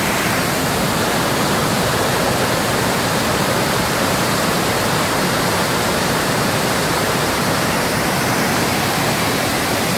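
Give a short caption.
Waterfall plunging onto rocks: a steady, unbroken rush of water.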